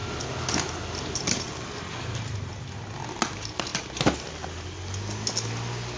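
Box cutter slicing through packing tape and cardboard, and the cardboard flaps being torn and pulled open. There are irregular scrapes and crinkling with a few sharp clicks.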